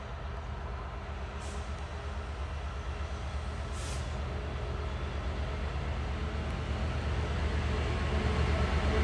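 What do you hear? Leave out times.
Diesel freight locomotive's engine running under power as the train approaches, a steady low drone that grows steadily louder, with rail and wheel noise building up. A few short hisses are heard along the way.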